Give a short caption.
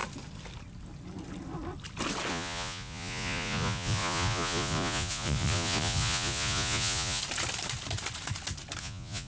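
Water splashing, pouring and dripping off a wet cast net as it is hauled hand over hand out of the river into a canoe, with fish caught in the net.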